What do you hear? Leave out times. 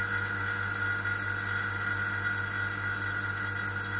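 MS111 AC compressor test bench's vacuum pump running steadily, evacuating the air from the connected compressor. It makes a constant low hum with a steady high whine over it.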